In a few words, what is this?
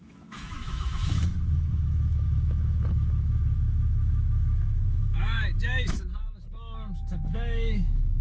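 truck engine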